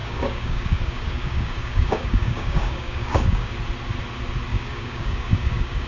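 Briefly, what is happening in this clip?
Metal scissor tips poking and scraping at packing tape on a cardboard box.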